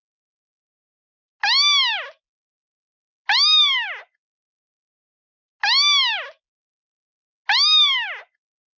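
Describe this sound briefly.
A cat's meow.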